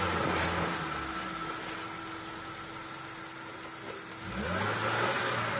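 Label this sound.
car engine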